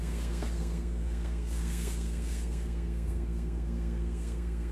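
Steady droning hum of a window-type air conditioner running, with a few faint rustles.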